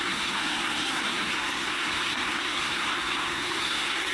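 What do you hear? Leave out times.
Meat searing in hot fat inside an Afghan pressure cooker over a campfire: a steady sizzle with a few sharp pops.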